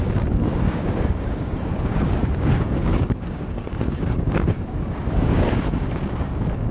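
Wind buffeting the microphone of a Zero FX electric motorcycle rider while riding, mixed with the tyres running over a rough dirt trail. The bumpy, fluttering noise has no engine note, as expected from the near-silent electric motor.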